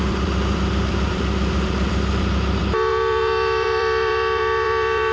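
ZCU-30 diesel-electric locomotive's engine running loud and steady close by. After a sudden cut about two and a half seconds in, the locomotive's horn sounds a long chord of several tones, broken briefly near the end: the signal for the train's departure.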